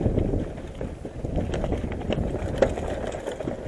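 Mountain bike rolling down a loose gravel and rock trail: tyres crunching over stones, with many small rattles and clicks from the bike and one sharper knock near the end.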